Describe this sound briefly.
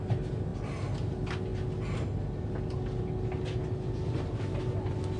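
Railway station platform ambience: a steady low hum with a faint steady tone over it, scattered light clicks and knocks, and brief faint voices in the background.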